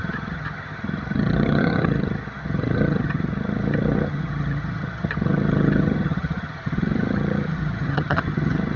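Motorcycle engine revved in repeated surges of a second or so each, under load as the bike is worked through a rocky stream crossing. A short cluster of sharp knocks comes about seven and a half seconds in.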